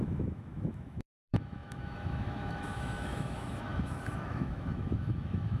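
Jet engines of a taxiing Boeing 757 airliner running at low power: a steady whine with several held tones over a low rumble of wind on the microphone. There is a brief gap of silence just over a second in.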